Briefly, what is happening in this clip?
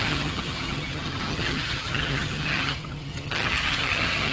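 Mountain bike riding down a dirt trail: tyres rolling over the dirt, rattling from the bike and wind on the camera microphone.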